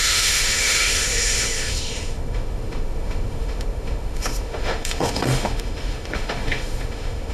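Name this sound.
electric screwdriver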